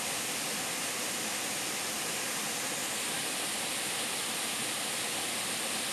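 Waterfall pouring into a rock pool: a steady rush of falling water at an even level throughout.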